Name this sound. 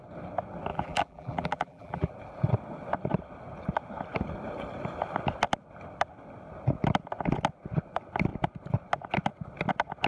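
footsteps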